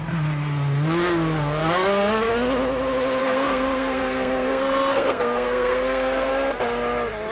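Rally car at full throttle driving away, its engine note climbing and holding at high revs, then dropping sharply twice as it shifts up a gear.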